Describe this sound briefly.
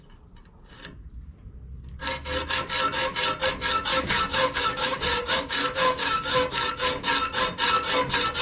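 Hacksaw cutting a piece of 3.5 mm steel angle clamped in a bench vise.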